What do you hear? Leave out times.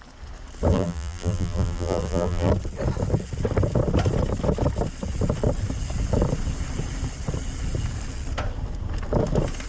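Mountain bike ridden fast down a dirt singletrack: wind buffeting the camera microphone, with tyres on dirt and frequent knocks and rattles from the bike over bumps.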